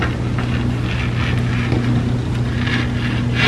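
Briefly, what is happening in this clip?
Scissors snipping through fabric: a run of short cuts.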